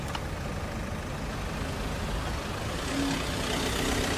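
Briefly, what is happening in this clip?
Car engine running steadily with street traffic.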